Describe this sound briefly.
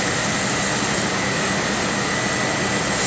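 Steady machinery noise: an even hiss over a low hum with a faint, constant high whine, unchanging in level.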